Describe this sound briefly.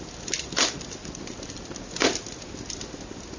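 Fireplace fire crackling: scattered sharp snaps and pops over a faint hiss.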